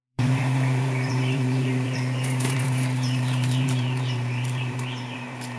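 After a split second of silence, small birds chirp in a run of short rising-and-falling calls and a few higher notes, with some sharp clicks among them. Under them runs a steady low mechanical hum, the loudest sound, which eases off near the end.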